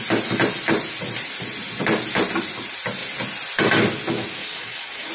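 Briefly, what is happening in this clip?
Chopped onion and garlic sizzling in oil in a frying pan over raised heat, a steady hiss, as the onion is browned for a sofrito.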